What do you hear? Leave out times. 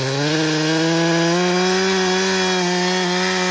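Echo CS-590 TimberWolf two-stroke chainsaw running under load while its 24-inch bar cuts through a large poplar log.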